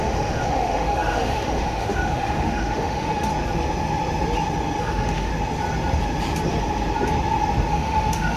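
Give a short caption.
Singapore MRT train running on its track, heard from inside the carriage: a steady rumble with a constant high whine held throughout.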